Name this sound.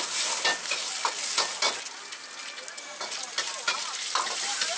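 wok frying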